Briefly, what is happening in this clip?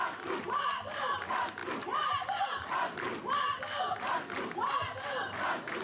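Military recruits' drill: several long shouted calls.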